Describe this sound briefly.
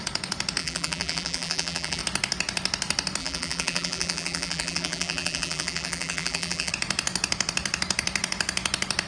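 Pulsed laser welder firing a fast, steady train of sharp pulses as it welds a stainless steel pipe on a rotary fixture.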